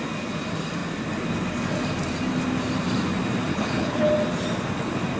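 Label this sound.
tram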